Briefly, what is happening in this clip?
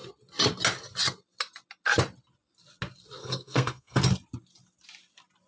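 Parts of a disassembled washing-machine spin-dryer motor, its wound stator and metal housing, being handled and set down on a bench.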